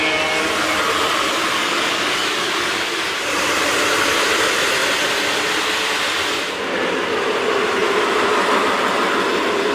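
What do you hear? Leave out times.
Lionel O gauge passenger train running at high speed on three-rail track.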